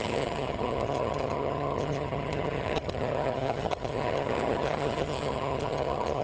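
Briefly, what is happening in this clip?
Wind buffeting a handlebar-mounted camera on a moving road bike, with a continuous low rumble and frequent small rattles from the bike and mount over the pavement. A steady tone runs underneath.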